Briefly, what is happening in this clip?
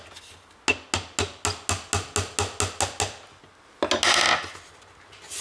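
Small hammer tapping thin nails into the side of a wooden box frame to fix its panel: scattered single taps.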